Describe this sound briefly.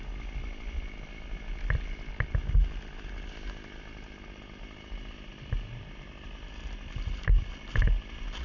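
Curved hand pruning saw cutting dry palm frond bases.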